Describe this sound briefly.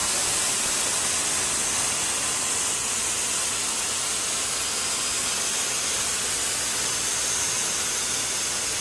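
Steady high hiss of a running BCF yarn line, its yarn-wrapped godet rolls spinning at speed. The sound is even and unbroken, with no beat or change.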